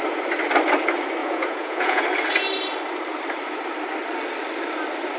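Backhoe loader's diesel engine running steadily while its bucket shoves a large pipe along the trench, with a few knocks about a second in and again about two seconds in.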